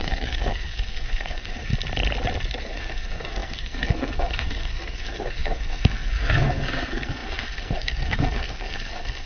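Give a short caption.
Underwater sound picked up by a diver's action camera: water rushing and gurgling around the camera, with scattered clicks.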